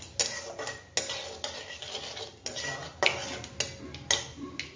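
A flat spatula scraping and knocking against a metal kadai, about one stroke a second, as nigella seeds are stirred in hot oil for a tempering (kalo jeera phoron), under a light sizzle.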